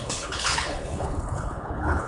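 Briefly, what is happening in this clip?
R32 subway car running on an elevated line: a steady low rumble.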